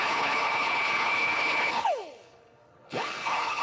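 Pneumatic right-angle die grinder with a small sanding disc running at speed on a steel spacer half, cleaning off burrs, a steady high whine. About two seconds in the trigger is released and it winds down, then it spins up again about a second later, runs briefly with its pitch wavering under load, and winds down again at the end.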